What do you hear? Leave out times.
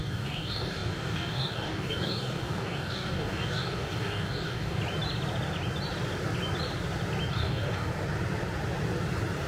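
Steady wash of ocean surf breaking on the shore.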